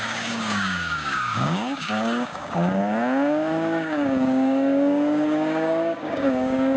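BMW 3 Series (E46) rally car coming off the throttle with the engine revs falling, then accelerating hard away, the revs climbing and dropping back at about three upshifts. Tyres skidding on the loose road edge as it slides through the corner.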